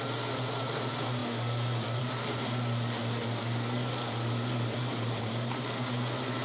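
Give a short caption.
Electric countertop blender running continuously, its motor working through a thick purée of boiled cassava with milk and butter.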